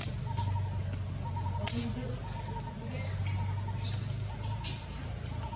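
Outdoor background of a steady low hum and a repeating pulsing high tone, with a few short bird chirps and two sharp cracks about a second and a half apart near the start.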